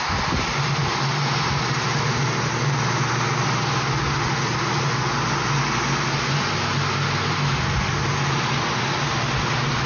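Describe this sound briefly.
Single-disc rotary floor machine running steadily, its brush scrubbing shampoo foam into a rug: a steady motor hum under the hiss of bristles working through the wet foam.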